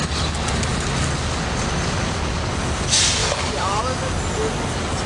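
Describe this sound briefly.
Steady engine and traffic noise.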